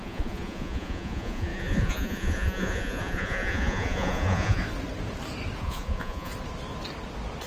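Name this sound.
traffic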